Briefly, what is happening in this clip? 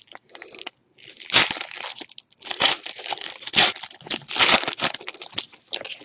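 A baseball card pack's wrapper being torn open and crinkled by hand, in irregular crackling bursts.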